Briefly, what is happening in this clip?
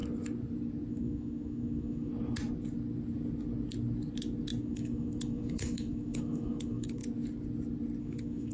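Steel picking wires working inside a small brass lever padlock: scattered light metallic clicks and ticks as the levers and bolt are felt for.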